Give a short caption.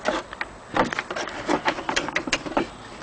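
A wooden gramophone cabinet being handled, with irregular clusters of knocks, clicks and rattles from its wood and metal fittings.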